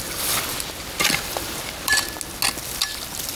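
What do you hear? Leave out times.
Hand digging tool chopping and scraping into gritty soil and small stones.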